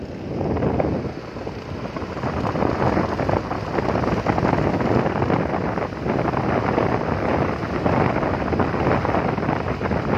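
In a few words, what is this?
wind noise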